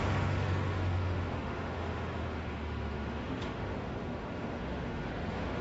Soundscapes > Urban
Splott - Ambience Busy Traffic Cars Lorries Birds - Splott Road
wales, splott, fieldrecording